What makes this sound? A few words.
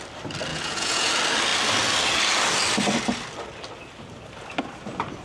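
poured feed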